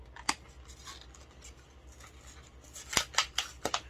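A lip-colour package being opened by hand: one sharp click about half a second in, then a quick run of about five sharp clicks and snips near the end.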